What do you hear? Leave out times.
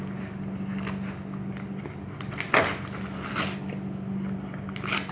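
A dog chewing and tearing at the wrapping paper on a present, with irregular crinkles and crunches.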